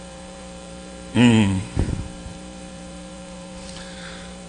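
Steady low electrical mains hum, with a short vocal sound about one and a half seconds in and a brief low thump just after it.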